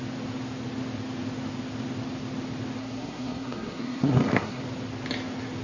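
A steady low hum with faint background hiss. About four seconds in there is a short voice-like sound, such as a hum or murmur.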